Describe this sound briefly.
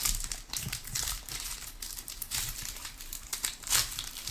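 Foil wrapper of a trading-card pack crinkling and tearing as it is peeled open by hand, in a dense run of crackles.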